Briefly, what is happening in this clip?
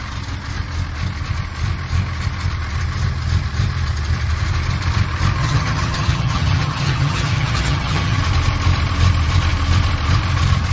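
Mercedes 220SEb fuel-injected straight-six running in a garage.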